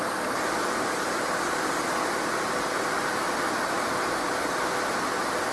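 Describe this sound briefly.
Steady room noise: a faint, even hum and hiss with no distinct events.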